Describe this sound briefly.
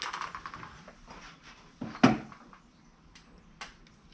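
Hand tools and small objects being handled and set down on a wooden work board.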